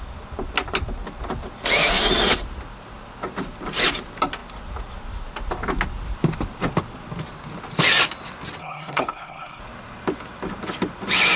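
Clicks and small rattles of hands and tools working the mirror's mounting nuts inside a van door. These are broken by three brief bursts of a small cordless screwdriver running the nuts down, the last near the end.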